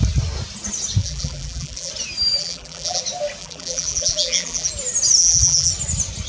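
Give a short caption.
Small birds chirping and twittering all through.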